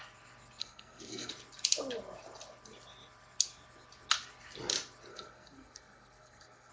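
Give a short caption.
Plastic action figure being handled and posed, giving scattered clicks and rattles from its joints and parts.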